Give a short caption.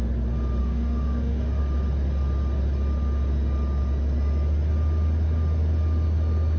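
Cabin noise inside a CRJ-550 regional jet in flight: a loud, steady drone of airflow and the jet's two rear-mounted GE CF34 turbofans, with a faint steady whine on top.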